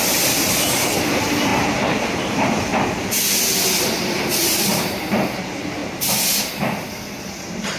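Tobu 8000 series electric train pulling away from the platform, its wheels rumbling on the rails and fading as it goes. Several short bursts of hiss come over it.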